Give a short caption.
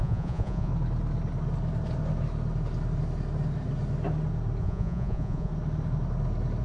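Small outboard motor running steadily, driving an aluminium dinghy, with occasional sharp clicks and scrapes as overhanging mangrove branches brush the boat.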